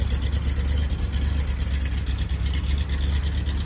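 1967 Corvette Sting Ray's 427 big-block V8 with Tri-Power triple carburetors idling steadily, heard at the rear by the tailpipes, as its carburetors are being dialled in.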